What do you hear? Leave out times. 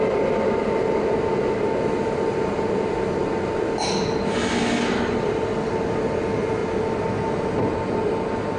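Forklift running: a steady mechanical hum with a held whine.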